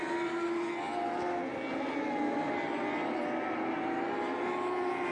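A pack of dwarf cars racing on a dirt oval, their motorcycle engines running hard all together. Several engine notes overlap and rise and fall as the cars power down the straight and through the turns.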